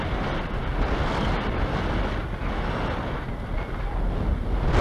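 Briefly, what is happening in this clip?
Airflow rushing over a camera mounted on a hang glider in flight, buffeting the microphone as steady wind noise.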